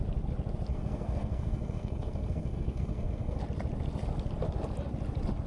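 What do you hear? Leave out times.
Wind buffeting the microphone over choppy seawater, a dense low rumble with water sloshing.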